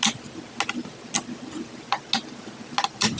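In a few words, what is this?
slime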